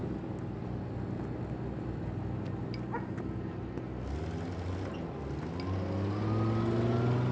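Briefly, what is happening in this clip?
An old canvas-backed truck's engine running steadily at low revs, with a few knocks.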